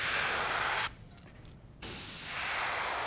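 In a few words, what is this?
airbrush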